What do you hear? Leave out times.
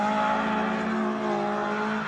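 Race car engines revving, the pitch rising and falling, with tyres squealing.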